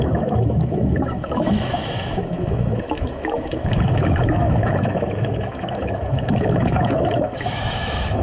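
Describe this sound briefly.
Scuba breathing heard underwater through a diving regulator.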